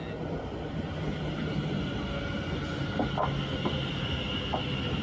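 Greater Anglia Class 720 Aventra electric multiple unit passing close by, a steady low rumble and high whine growing louder. A few sharp clicks of its wheels crossing rail joints come from about three seconds in.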